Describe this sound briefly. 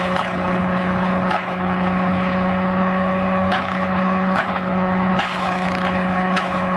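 Tractor-driven farm waste pulverizer running at a steady speed, with a constant hum and whine from its rotor and the tractor's diesel engine. Irregular sharp cracks and snaps come through as coconut palm fronds are chopped and the shredded fibre is blown out.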